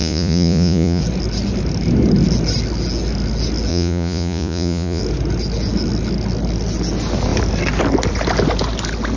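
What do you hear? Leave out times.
Spinning reel being cranked steadily with a faint high whirr while a hooked trout is played toward the landing net.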